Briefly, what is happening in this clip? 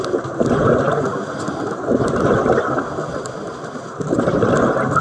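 Scuba divers' exhaled bubbles heard underwater through a phone housing.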